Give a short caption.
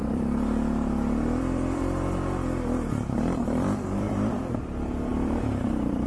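Yamaha Raptor 700R quad's single-cylinder four-stroke engine running under way, its pitch climbing under throttle and falling back several times as the quad picks up speed.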